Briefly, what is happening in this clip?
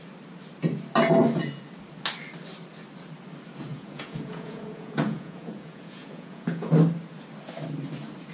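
Kitchen containers, dishes and utensils clinking and knocking as they are handled on a counter, in scattered irregular strokes.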